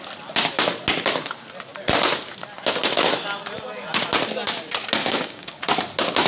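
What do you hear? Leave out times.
Whole coconuts thrown down hard onto the road and splitting open, one after another.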